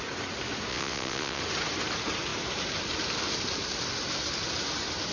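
Waterfall rushing steadily, an even hiss of falling water.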